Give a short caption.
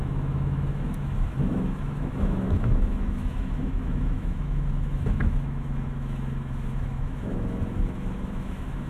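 2020 Ford Mustang Bullitt's 5.0-litre V8 running steadily on the move, with road noise underneath.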